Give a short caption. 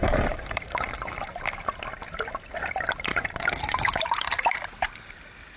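River water gurgling and splashing against a GoPro's waterproof housing as the camera is held at and under the surface of fast current.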